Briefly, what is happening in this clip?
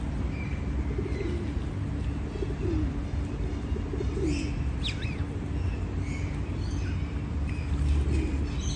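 Birds chirping and calling in many short notes, with some lower gliding calls, over a steady low rumble.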